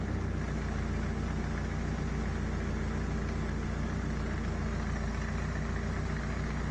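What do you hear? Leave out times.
Turbocharged Honda K20 four-cylinder engine idling steadily while it warms up to heat-cycle and bleed air from the cooling system.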